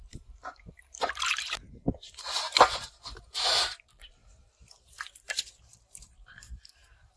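Rope-wrapped bamboo tube fish traps being handled over a metal basin and on wet mud: irregular scrapes, knocks and wet squelches, loudest about two and a half seconds in, with a few sharp clicks later.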